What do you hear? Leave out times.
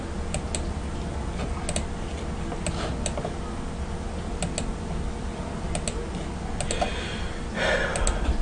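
Irregular clicks of a computer mouse, often in quick pairs like double-clicks, over a faint low hum.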